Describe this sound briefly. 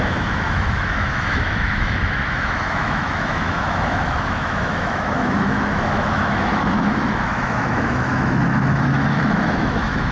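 Steady outdoor noise of wind on the microphone, with a low traffic rumble that swells and fades.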